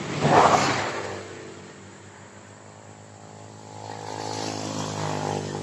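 A motor vehicle engine running steadily. It swells to a loud peak about half a second in and fades, then swells again from about three and a half seconds in and falls away near the end.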